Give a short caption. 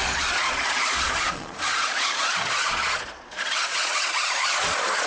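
Electric RC drift trucks sliding on rough tarmac.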